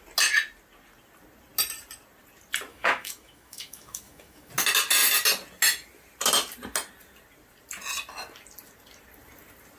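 Spoons and forks clinking and scraping against ceramic plates and bowls as two people eat. The strokes are sharp and scattered, with a busier run of clatter about five seconds in.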